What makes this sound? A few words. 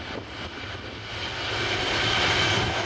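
diesel locomotive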